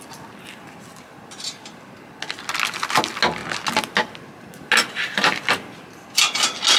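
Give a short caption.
Small hard objects clinking and rattling as they are handled.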